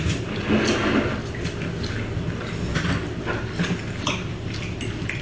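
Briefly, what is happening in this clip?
Close-up eating sounds: chewing, with scattered light clicks and scrapes of a knife and fork on plates as a T-bone steak is cut.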